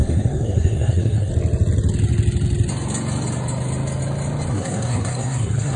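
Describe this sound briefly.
Off-road vehicle engines running steadily while driving along a dirt trail, a constant low hum with engine and road noise.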